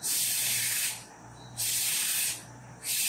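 Breath blown through a drinking straw onto wet paint on paper, pushing the paint across the sheet: three short blows, each under a second, with brief pauses between.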